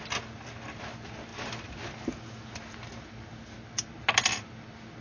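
Small plastic Lego pieces clicking and clattering as they are picked up from a wooden shelf and pressed together: scattered single clicks, then a quick run of clicks about four seconds in, the loudest.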